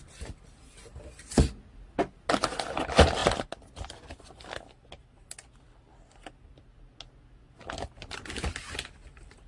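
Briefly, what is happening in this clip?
Paper instruction sheet and cellophane-bagged plastic kit parts being handled: irregular bursts of rustling and crinkling with light clicks, pausing between handfuls.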